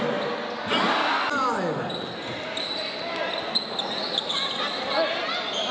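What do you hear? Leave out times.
Game sounds of basketball in a large gymnasium: a ball bouncing repeatedly on the court, with players and spectators calling out and an echo of the hall.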